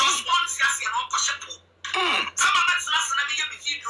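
Speech: a voice talking in quick bursts with short pauses, over a faint steady low hum.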